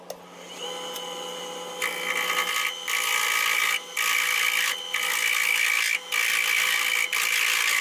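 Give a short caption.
Wood lathe running with a steady hum as the spindle spins.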